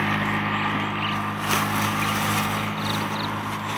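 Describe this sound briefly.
A steady low engine hum from a motor running off in the fields, with a few sharp knocks of a steel digging bar being driven into dry paddy soil to open a crab burrow.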